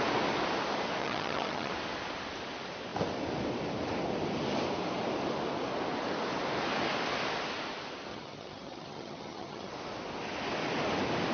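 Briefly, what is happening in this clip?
Shallow-water surf washing in and out, picked up by a submerged camera.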